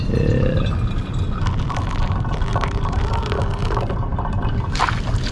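Hot water poured from a pot into a pour-over coffee filter over a mug, a steady trickling pour whose pitch rises as it goes on. A sharp knock sounds about four and a half seconds in.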